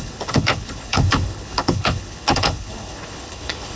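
Push-button switches on a 2018 Mercedes-Benz Sprinter's overhead interior light console being pressed: about eight sharp clicks over the first three seconds, then they stop.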